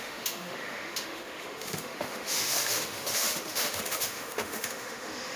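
Chicken chicks peeping inside a cardboard box, with rustling and a few knocks as the box and its plastic strapping are handled.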